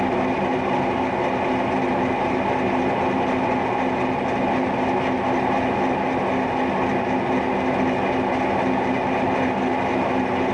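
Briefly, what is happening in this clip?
Cincinnati milling machine running steadily with a constant hum and held tones, its angled cutter cutting a semi-hemispherical ball socket into steel while the rotary table turns the part.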